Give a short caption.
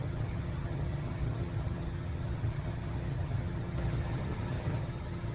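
Steady low engine drone and rumble inside a city bus creeping forward in slow traffic, with a faint steady hum over it.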